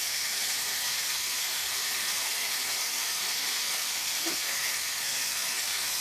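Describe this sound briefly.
Flameweld 50-amp air plasma cutter cutting through 4 mm steel plate at 35 amps on 110 volts.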